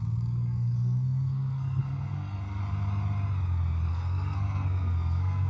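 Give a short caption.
FV102 Striker tracked armoured vehicle driving over sandy ground, its engine running loud and steady.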